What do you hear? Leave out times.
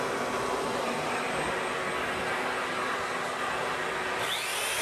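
Drywall power sander with a vacuum attachment running steadily while sanding dried joint compound on sheetrock.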